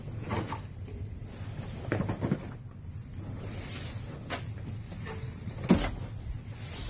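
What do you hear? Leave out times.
Long braiding strands rustling and swishing as they are pulled, crossed and tightened by hand while braiding a rein handle, with a few short sharp knocks among them.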